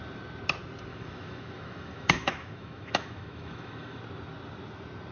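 A few sharp clicks or light knocks: one just under a second in, then three close together between about two and three seconds in. Under them runs a steady background hum with a faint high whine.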